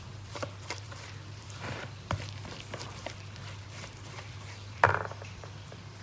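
Wire whisk stirring a thick semolina and curd batter in a bowl: irregular soft scrapes and clicks, with one louder knock of the whisk against the bowl a little past four and a half seconds in. A steady low hum runs underneath.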